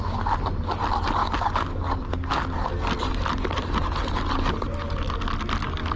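Iced milk tea being shaken quickly in a large plastic cup with a domed lid: ice rattling and clicking against the cup, busiest in the first half.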